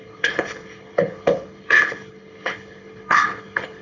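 A steel spoon clinking and scraping against a stainless steel bowl and mixer jar as wet ground paste is scraped out, about eight irregular metallic clicks with a short ring.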